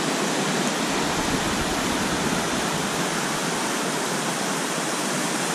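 Steady hiss of sea surf washing up the beach, with some low wind rumble.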